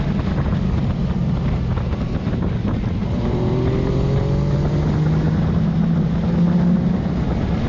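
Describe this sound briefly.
Motorcycle engine running at steady road speed with wind rushing over the bike.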